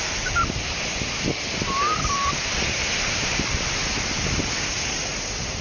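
Small waves breaking and washing up a sandy beach, with wind buffeting the microphone in a rough low rumble.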